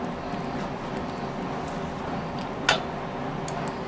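A metal spoon clinks once against a stainless steel pot about three seconds in, over a steady low hum with faint small ticks.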